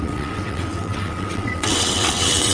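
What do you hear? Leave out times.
A Bizerba self-service scale's label printer printing a price label.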